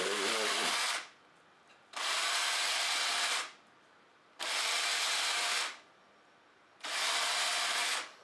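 Cordless drill running in four short bursts of about a second and a half each, drilling extra vent holes around the edge of a drag-chute canister so air escapes faster.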